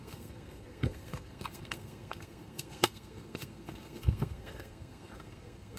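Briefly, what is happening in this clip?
Photocards in clear plastic sleeves being handled and slid into the pockets of a binder's plastic pages: scattered soft rustles and slides with a few light taps.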